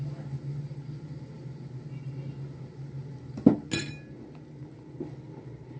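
Chicken pieces being stirred in a nonstick frying pan with a silicone spatula. The spatula knocks sharply against the pan twice, a little under three and a half seconds in, over a steady low hum.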